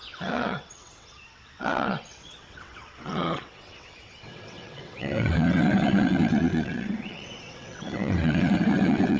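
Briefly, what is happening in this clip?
Wild animal calls in turn.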